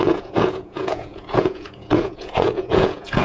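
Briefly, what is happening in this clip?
Close-up crunching and chewing of chunks of ice.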